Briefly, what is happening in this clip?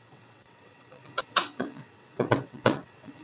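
Irregular small clicks and clatters as a screwdriver works out the screws on the plastic bottom cover of a Dell Vostro 15 3568 laptop, with light taps from the screws and the case being handled.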